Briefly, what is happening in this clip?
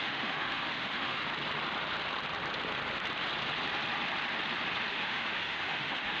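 Concrete mixer truck running with its drum turning as it discharges wet concrete down a chute: a loud, steady noise that does not let up.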